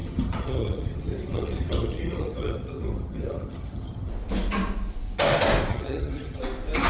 Reuterstr./Pflügerstr., Berlin, Deutschland - afternoon cafe ambience
coffee break at Cafe Goldberg, Berlin Neukölln, ambience inside cafe.
(Sony PCM D50, OKM2)